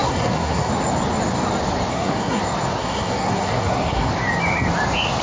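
Steady outdoor background noise with no close birdsong. A faint, thin, high steady tone runs through the first half, and a few faint distant bird chirps come about four and a half seconds in.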